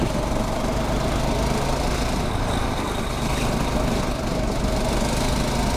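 Small single-cylinder engine of a 9 hp rental kart running at speed on track, holding a fairly steady note.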